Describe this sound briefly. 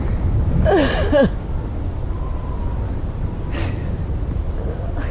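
A woman crying.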